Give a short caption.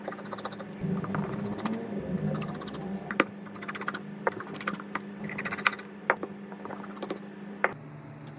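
Fingers handling and tapping an iPhone XR.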